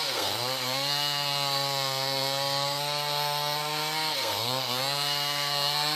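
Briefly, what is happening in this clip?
Chainsaw running at full throttle while ripping timber lengthwise into rafters.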